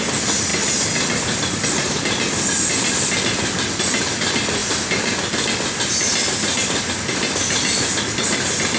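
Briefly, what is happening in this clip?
Heavy loaded freight train of open gondola wagons rolling past close by: a steady, loud rolling noise of steel wheels on the rails.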